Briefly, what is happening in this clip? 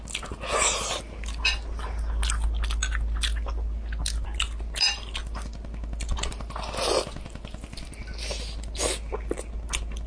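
Close-miked eating sounds: a person biting and chewing food, with many small crunches and wet mouth clicks, and a few longer, louder stretches of noise.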